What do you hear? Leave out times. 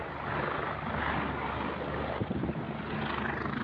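Helicopter coming in to land close by, its rotors and engine running loud: a steady low drone of stacked tones under a dense rush of rotor noise.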